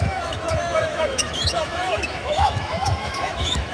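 A basketball being dribbled on a hardwood court, bouncing about twice a second, with a few short sneaker squeaks over the murmur of an arena crowd.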